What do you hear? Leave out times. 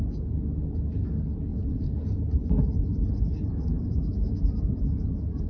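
Cotton pad in steel tweezers wiping a lipstick tube clean: faint scratching and small ticks.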